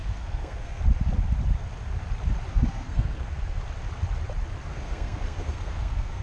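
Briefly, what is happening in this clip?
Small waves lapping on a sandy lagoon shore, with wind rumbling unevenly on the microphone.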